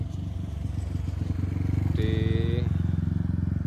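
Motorcycle engine running steadily, a low pulsing drone that grows a little louder about two seconds in.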